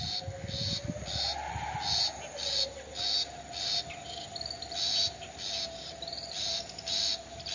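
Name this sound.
insects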